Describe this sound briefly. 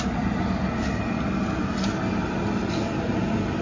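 Steady roadside traffic drone, with scattered light clicks and taps as a big heap of poha is tossed and mixed by hand in a large aluminium tray.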